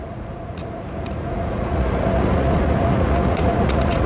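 Hard steel hardness-test file, rated HRC 65, scraped across the hardened edge of a steel tool in a hardness test: a soft rasping that builds up partway through, with a few light ticks.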